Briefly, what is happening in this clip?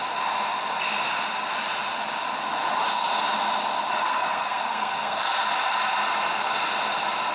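Ice-rink sound during a hockey game: a steady hum with several sharp swishes of skate blades scraping the ice.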